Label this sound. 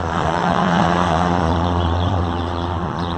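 car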